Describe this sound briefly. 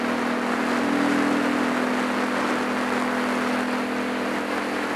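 Supermoto motorcycle engine running at a steady cruise under heavy wind rush on the microphone.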